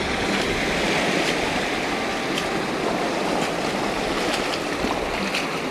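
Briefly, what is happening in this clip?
Shallow surf washing over rocks, a steady rushing of water.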